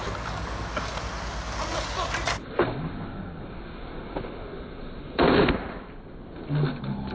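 Skateboard on concrete: a sharp pop-like click, then a loud, heavy slap of the board landing about five seconds in, and another sharp click near the end. Before that comes a steady low rumble.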